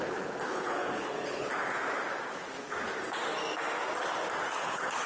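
Table tennis rally: the celluloid ball clicking sharply off rubber-faced bats and the table top, many irregular clicks, with voices murmuring in the background.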